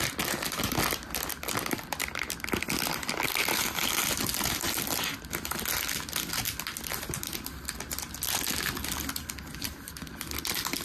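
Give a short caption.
Plastic film wrapper of a convenience-store onigiri being torn open and peeled off.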